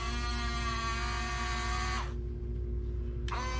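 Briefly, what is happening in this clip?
Huina 1569 radio-controlled bulldozer's electric drive motors whining as it pushes a pile of leaves and mulch.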